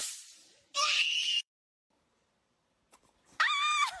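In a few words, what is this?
scream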